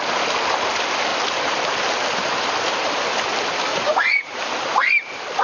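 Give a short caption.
Stream water rushing over rocks at a small waterfall.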